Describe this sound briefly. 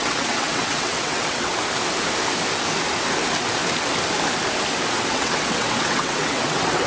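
Waterfall pouring down a narrow rock gorge close by: a loud, steady rush of falling and splashing water.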